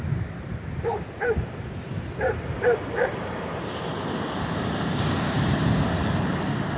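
A dog barking five short barks in two quick groups, about one to three seconds in, over steady wind noise.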